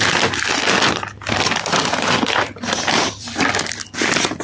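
Plastic courier mailer bag and bubble wrap crinkling and rustling in irregular bursts as a parcel is opened by hand and a bubble-wrapped item is pulled out.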